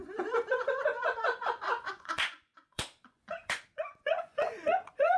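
A man laughing hard in quick, high-pitched bursts, with three sharp slaps in the middle as a hand strikes something.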